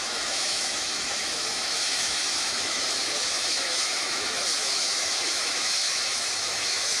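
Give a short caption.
Military jet aircraft's engine noise, loud and steady, with a faint high whine over it.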